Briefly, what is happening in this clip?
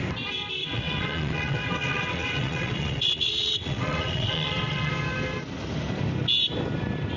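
City traffic heard from a moving motorbike: a steady rumble of wind and road noise.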